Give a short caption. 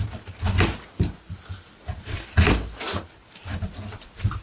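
Bonsai hand tools working the trunk of a small conifer: irregular clicks, scrapes and sharp snaps as bark and stubs are stripped and cut with a carving tool and a knob cutter.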